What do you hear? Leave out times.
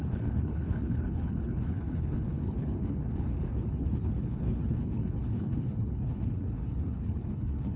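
Cabin noise of an Airbus A350-900 in its initial climb after takeoff. The Rolls-Royce Trent XWB engines at climb thrust and the rushing airflow make a steady deep rumble, with a faint high whine that fades and returns.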